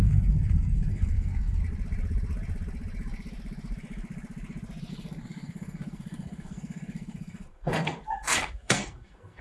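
Motor scooter engine starting up and running with a low, evenly pulsing rumble that fades away over several seconds. Then a few short sharp sounds near the end.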